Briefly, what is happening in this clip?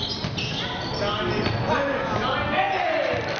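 Basketball bouncing on a hardwood gym floor as a player dribbles, amid voices in the echoing gym.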